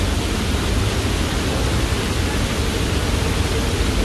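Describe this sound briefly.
Water cascading down the stone wall of an ornamental sign fountain, a steady even splashing with a low rumble underneath.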